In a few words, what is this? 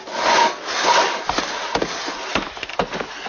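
hand saw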